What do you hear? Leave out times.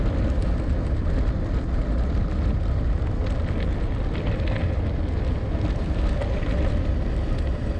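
Gravel bike being ridden: tyres rolling over the ground in a steady, unbroken noise with a heavy low rumble.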